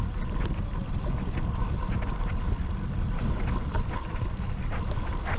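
Mountain bike rolling fast down a dry dirt trail: wind buffets the camera microphone in a steady low rumble over the tyre noise, with scattered knocks and rattles as the bike goes over bumps.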